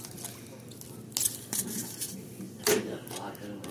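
Clear rigid plastic card cases clicking and knocking together as they are handled and set down. A few sharp clicks, one about a second in and two louder ones near the end, with faint rustling between.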